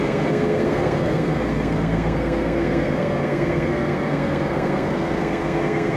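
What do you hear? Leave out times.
Volvo single-deck bus engine heard from inside the cabin at the rear.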